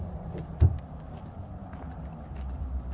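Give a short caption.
Wind rumbling on the microphone, with scattered light clicks and a few knocks.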